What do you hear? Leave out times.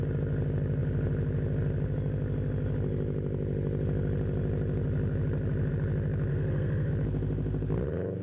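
Exhaust note of a 2011 Subaru WRX's turbocharged 2.5-litre flat-four through a TurboXS catback exhaust and Invidia downpipe, on a stage 2 tune.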